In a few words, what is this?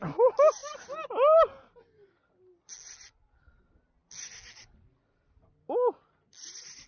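laughter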